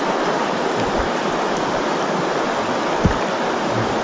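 Fast, shallow mountain river rushing steadily over a riffle, a constant even wash of water. A brief low thump about three seconds in.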